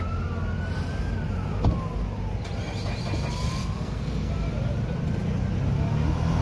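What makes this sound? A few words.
police siren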